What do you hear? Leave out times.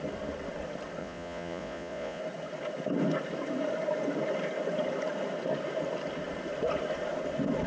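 Underwater sound of a swimming pool heard by a submerged camera: a steady muffled rush with a constant hum, broken by a few short knocks and clicks from the players' struggle.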